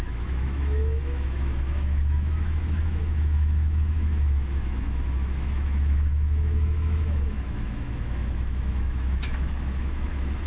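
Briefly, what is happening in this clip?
Scania OmniCity city bus under way, heard from inside.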